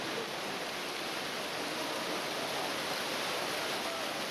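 Steady wash of splashing from swimmers racing backstroke, mixed with crowd noise from the stands, in an indoor pool hall.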